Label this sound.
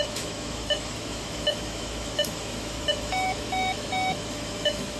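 patient monitor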